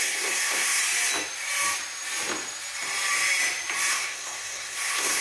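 Irregular rubbing and scraping noises, with a few light clicks, as hands handle and work on a white plastic-bodied embroidery machine.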